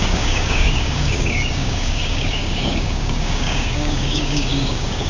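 Birds calling: a few short, wavering chirps, heard twice in small clusters, over a steady low rumble.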